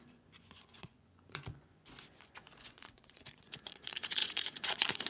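Foil trading-card pack wrapper crinkling as it is torn open by hand. The crackle builds from about two seconds in and grows louder toward the end, after a few light clicks of cards being handled.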